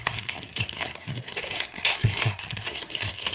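Clear plastic wrapping around a speedcube crinkling as it is handled and opened, with many small irregular clicks and taps from fingers and the plastic cube.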